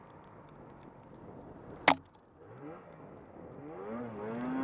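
Snowmobile engine running through deep snow at changing revs, with a single loud, sharp knock about two seconds in. Near the end the engine revs up, rising in pitch, and holds a steady, louder note.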